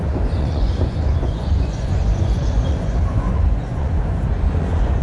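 Mondial Capriolo thrill ride running with riders aboard: a loud, steady mechanical rumble, with a higher, shrill sound over it for a couple of seconds about half a second in.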